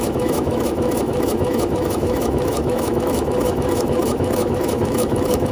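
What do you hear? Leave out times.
Domestic sewing machine running steadily as it top-stitches a strap of leather, with the dual feed engaged.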